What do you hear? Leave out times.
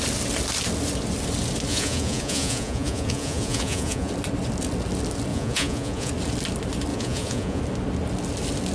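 Bubble wrap crinkling and crackling as hands unwrap cordless phone handsets.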